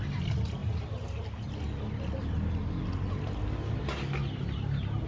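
Coconut milk being poured from one metal pot into another pot of liquid, over a low steady rumble.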